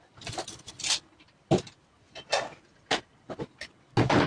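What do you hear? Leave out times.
Half-inch PVC pipes being handled on a wooden tabletop: scattered light clicks and scrapes.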